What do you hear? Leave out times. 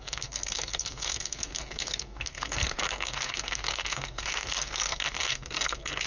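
Cellophane wrapper of a rainbow swirl lollipop crinkling and crackling as hands squeeze and work it. A few sharp clicks come first.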